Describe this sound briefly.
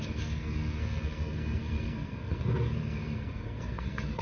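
Tennis racket striking balls.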